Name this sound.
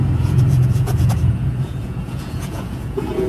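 vehicle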